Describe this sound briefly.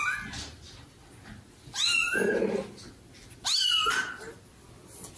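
Kitten mewing repeatedly.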